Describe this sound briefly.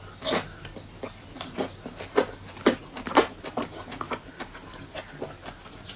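Close-miked eating: wet smacking, sucking and chewing on a large oily piece of mutton on the bone.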